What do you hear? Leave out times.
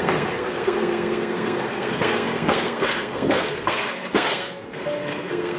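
Pedal-powered railway bike rolling along steel rails.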